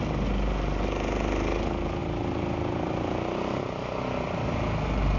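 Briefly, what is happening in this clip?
Mud motor's small petrol engine running steadily under load, driving the dinghy up a shallow river, with the splash of the drive's wash in the water.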